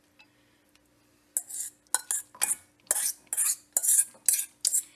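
A metal utensil scraping and tapping against a stainless steel mixing bowl as salad is spooned out of it into a serving bowl. It comes as a run of about ten short scrapes and clinks, starting about one and a half seconds in.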